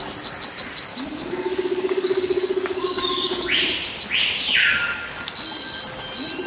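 Amazon rainforest insect chorus at dusk: a steady high-pitched drone with rapid repeated chirps. A low pulsing trill comes in twice, and a few falling calls sound about three and a half to four and a half seconds in.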